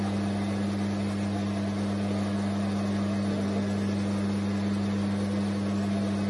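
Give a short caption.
Handheld electric polisher running steadily as its pad works a polished black marble wall, giving a steady low motor hum.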